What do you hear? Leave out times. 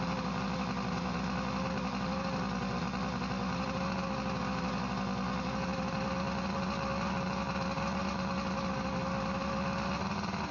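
1978 Johnson 115 hp Sea Horse V4 two-stroke outboard running steadily at low speed with its cowling off. One cylinder is not firing properly.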